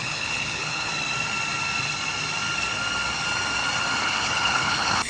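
Electric mini food chopper's motor running with a steady high whine as it chops shallots, garlic, chillies and candlenuts with water into sambal paste. The whine rises slightly in pitch, then drops abruptly in loudness near the end.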